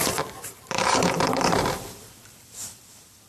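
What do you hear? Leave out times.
Close rustling and scraping in three bursts with sharp clicks: handling noise as the recording phone rubs against clothing while it is being positioned.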